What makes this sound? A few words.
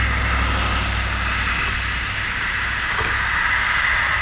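vehicle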